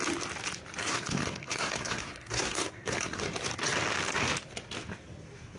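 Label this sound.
plastic bag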